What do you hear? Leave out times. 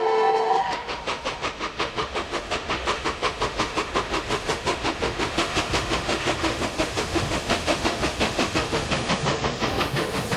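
NSW 38 class 4-6-2 steam locomotive 3801 working hard as it passes.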